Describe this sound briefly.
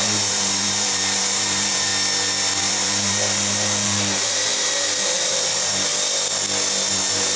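Pistol drill spinning a blue abrasive wheel against a steel handrail bar: a steady motor whine with a scratchy grinding hiss as the wheel cleans the metal bright.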